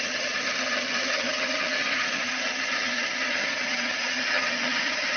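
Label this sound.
grain mill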